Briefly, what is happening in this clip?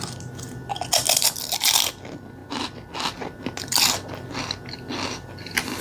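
Bubble gum being chewed close to the microphone: irregular wet clicks and smacks.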